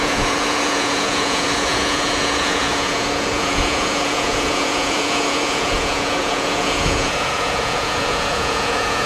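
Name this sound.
heat gun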